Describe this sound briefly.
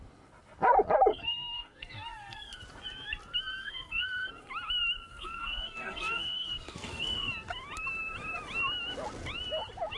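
Canine vocalising.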